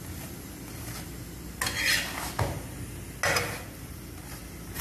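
Metal spatula scraping and clanking against a tawa as a paratha is pressed and turned: a scrape about two seconds in, a short click, then a sharper clank a second later.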